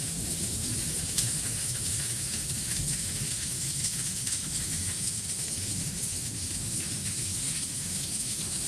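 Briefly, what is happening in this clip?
Heavy monsoon rain falling steadily on flat brick roofs and standing water, an even hiss with a low rumble underneath.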